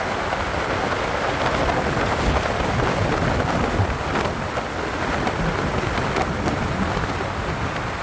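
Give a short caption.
Road and wind noise inside a moving car.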